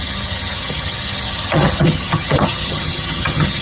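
Curry sauce simmering in a stainless steel frying pan with a steady sizzle. About halfway through, a few sharp knocks and splashes as pieces of frozen snow crab are dropped into the sauce.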